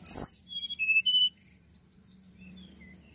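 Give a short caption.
Hill blue flycatcher (tledekan) singing in short, scattered phrases of high, sharp notes and quick trills, with pauses between phrases, over a faint low rumble.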